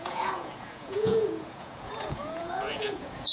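Coach's whistle blown once near the end, a single steady high blast under a second long, blowing the play dead after a tackle at football practice. Voices call out across the field before it.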